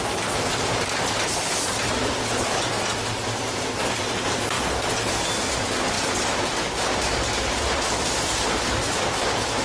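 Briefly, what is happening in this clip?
Automated cheque-book production machinery running: a steady, dense mechanical clatter over a low hum, with brief hissing surges several times.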